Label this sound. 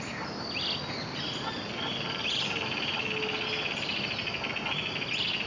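birds and insects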